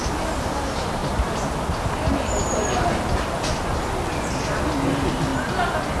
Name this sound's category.
Soundscapes > Nature